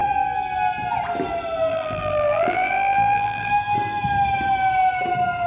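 Siren wailing: its pitch climbs quickly, then slowly sags, and it swells back up about a second in and again after about two and a half seconds. A few sharp knocks sound over it.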